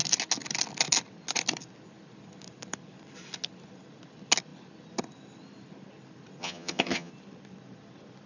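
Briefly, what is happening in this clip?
LEGO bricks clicking and clattering as they are handled and pressed together: scattered sharp plastic clicks.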